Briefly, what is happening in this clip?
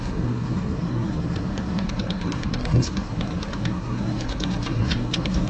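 Ballpoint pen writing on a sticky note on a hard counter.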